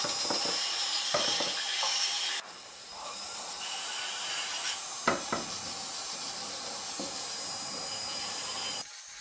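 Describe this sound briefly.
Foredom flexible-shaft rotary tool running, its handpiece grinding and sanding a small walnut letter opener, in several stretches with abrupt cuts between them.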